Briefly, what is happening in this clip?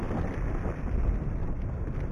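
Mountain bike riding over a dirt singletrack: wind rumble on the handlebar camera's microphone mixed with tyre noise and the bike rattling over the ground.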